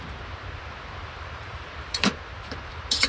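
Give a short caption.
A metal spoon clinking and scraping against a metal cooking pot as food is stirred: a dozen or so sharp, irregular taps.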